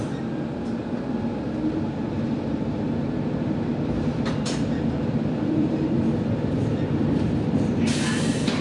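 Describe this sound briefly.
Diesel railcar standing at a station with its engine idling.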